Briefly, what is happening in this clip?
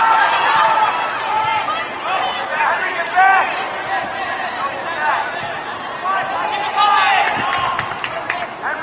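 Voices calling and shouting across a soccer field.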